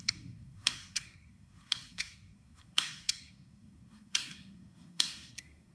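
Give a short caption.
Kitchen knife slicing button mushrooms on a plastic cutting board.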